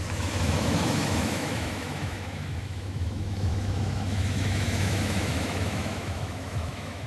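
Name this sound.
sea waves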